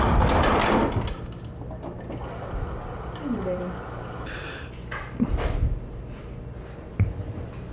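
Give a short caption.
Kitchen handling noise.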